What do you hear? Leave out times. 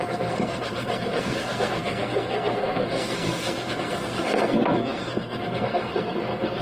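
Crayon rubbing on paper in quick back-and-forth strokes, colouring in with light pressure.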